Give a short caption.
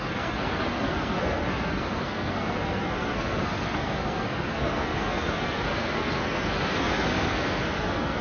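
Steady outdoor wind and water noise over a low rumble, with no clear event standing out.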